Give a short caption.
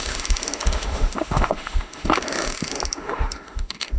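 Spinning reel being cranked on the retrieve.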